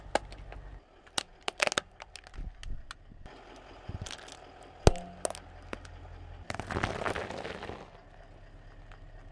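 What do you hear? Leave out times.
A car tyre rolling over and crushing small plastic objects, among them plastic hair curlers and a calculator: a string of separate sharp cracks and crunches.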